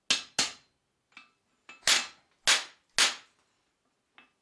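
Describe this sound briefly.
Hand hammer striking a steel monkey tool fitted over a hot bar's tenon on the anvil, driving it down to square up the tenon's shoulder.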